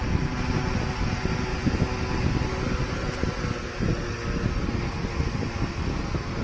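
A DC room air cooler's fan running at high speed, with a steady mechanical hum and its airflow gusting against the microphone at the front louvres.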